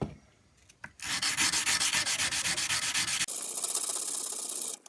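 Sandpaper being rubbed by hand along the bevel of an oiled steel knife blade: rapid, even back-and-forth strokes starting about a second in, with a short break near the end. A light knock comes just before the sanding starts.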